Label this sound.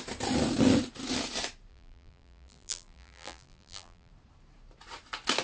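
cardboard box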